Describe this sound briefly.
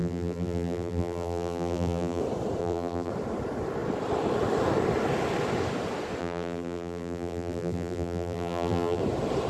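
Sea waves breaking and washing up over a sandy beach.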